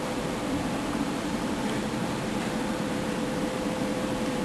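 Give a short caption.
Steady fan-like hiss and hum with one faint, constant tone, with no rhythm or change throughout.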